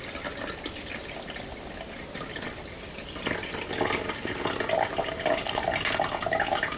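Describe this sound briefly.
Water poured from a glass carafe into the plastic reservoir of a Mr. Coffee BL110 coffee maker: a faint trickling and splashing.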